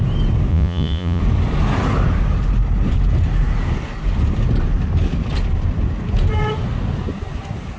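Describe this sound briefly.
Taxi car driving along a road, heard from inside: a steady low rumble of engine and tyres.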